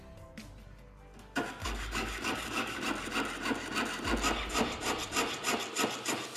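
Jeweler's piercing saw cutting through a thin metal plate in quick, even strokes, about three a second, starting about one and a half seconds in.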